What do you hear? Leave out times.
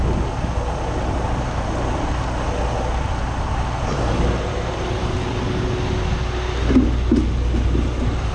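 Semi truck's diesel engine idling with a steady low hum, joined by a few brief knocks and scrapes from a windshield squeegee.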